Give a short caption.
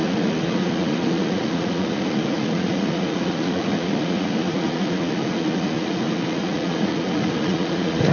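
Cockpit noise of a Cessna Citation Excel during landing: the steady hum of its twin Pratt & Whitney Canada PW545 turbofans and the rush of air.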